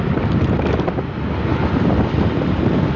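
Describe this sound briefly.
Wind buffeting the microphone on a moving motorcycle, over the steady running of the bike's engine and road noise.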